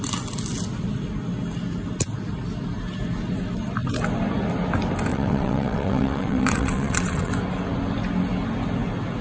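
Breadcrumb-coated fried bread (kariman) pulled apart by hand, with a few short crackles from the crumb crust over a low steady hum.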